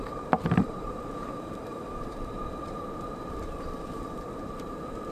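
Camp Chef Mountaineer propane stove burning under a frying pan of cooking quesadilla, a steady hiss with a faint steady tone through it. Two quick clinks of a utensil against the pan come a little under a second in.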